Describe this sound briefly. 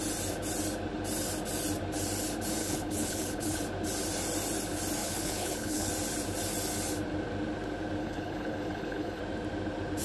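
Spray gun hissing as it sprays automotive 2K paint onto a diecast toy trailer.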